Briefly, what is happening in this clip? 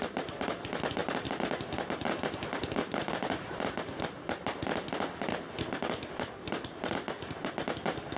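Fireworks display.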